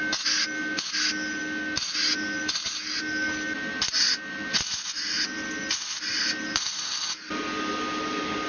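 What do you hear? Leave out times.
MIG welder arc crackling in short bursts.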